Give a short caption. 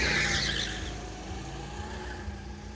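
A go-kart running through a bend close by, its tyres skidding on the asphalt and its small engine humming.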